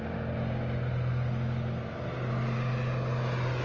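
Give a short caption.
Consolidated PBY-5A Catalina flying low overhead, its two Pratt & Whitney R-1830 Twin Wasp radial engines droning steadily.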